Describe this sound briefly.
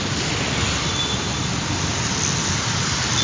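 Steady low rumble of road traffic, with no single event standing out.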